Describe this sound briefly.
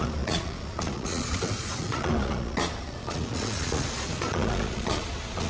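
Paper cup forming machine running.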